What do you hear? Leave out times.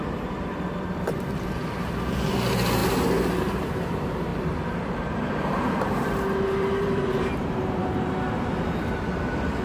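Steady street traffic noise.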